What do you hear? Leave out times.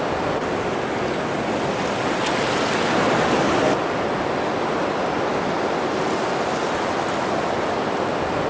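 Waterfall.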